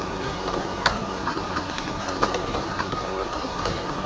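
Computer keyboard typing, irregular keystrokes with pauses, over a steady background hum.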